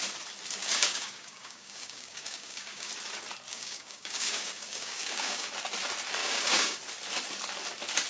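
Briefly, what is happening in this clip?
Wrapping paper crinkling and rustling in irregular bursts as a dog roots and rolls in it.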